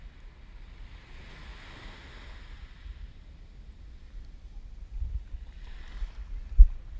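Small waves washing up the sand at the water's edge, the surf hiss swelling twice. Low bumps on the microphone in the second half.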